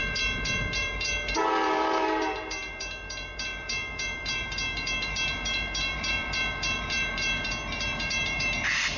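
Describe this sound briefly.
CSX EMD SD70M diesel locomotive sounding its horn for a grade crossing: two long blasts.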